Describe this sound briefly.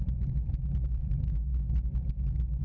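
Steady low rumble with many small irregular clicks from a bicycle-mounted camera on a slow uphill ride: road vibration carried through the mount, with wind on the microphone.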